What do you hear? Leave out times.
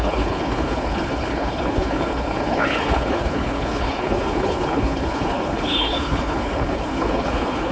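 Steady low rumble and hiss of background noise.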